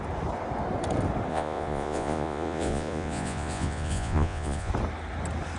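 Steady rush of wind and tyre noise from a road bike rolling along asphalt, with a few scattered light clicks and rattles, the loudest a little past the middle.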